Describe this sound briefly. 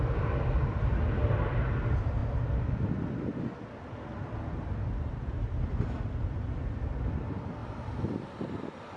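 Jet engines of a Boeing 717 at takeoff power as it climbs away after takeoff.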